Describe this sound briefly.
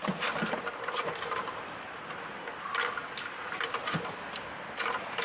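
Plastic balls rolling and rattling in a tiered ball-track cat toy as kittens bat at them: irregular light clicks and rattles, some in quick clusters.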